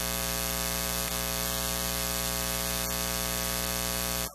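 Steady electrical mains hum and buzz on the audio line, cutting off abruptly near the end.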